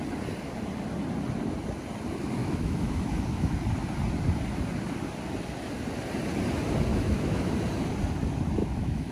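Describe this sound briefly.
Ocean surf breaking and washing up a sandy beach.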